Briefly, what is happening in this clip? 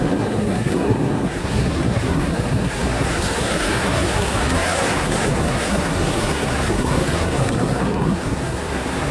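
Wind buffeting the microphone over choppy lake water, with small waves breaking and washing on the shore.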